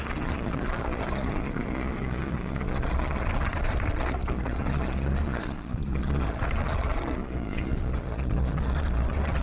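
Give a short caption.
Downhill mountain bike (YT Tues) descending a dirt trail: tyres crunching over dirt and stones, and the chain and frame rattling with many quick knocks over the bumps, under steady wind noise on the action camera's microphone.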